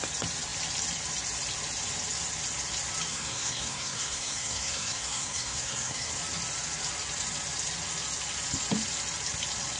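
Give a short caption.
Kitchen faucet running steadily, water streaming into the sink.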